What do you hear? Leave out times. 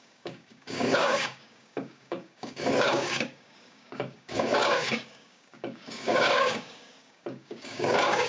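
Lie-Nielsen No. 66 beading tool (a scratch stock) scraping flutes into a small strip of wood in repeated back-and-forth strokes.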